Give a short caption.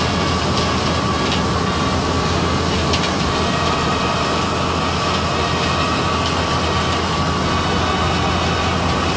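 Sand-processing plant machinery running steadily: an unbroken mechanical din with a low hum and a constant high-pitched whine.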